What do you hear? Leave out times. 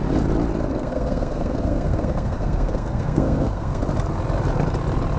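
Enduro dirt bike engine heard up close from the bike being ridden, its revs rising and falling over and over as it is worked along a tight dirt trail.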